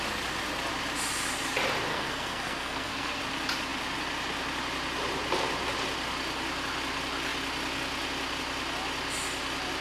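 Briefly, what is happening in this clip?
Garbage truck's diesel engine running steadily as the truck pulls away.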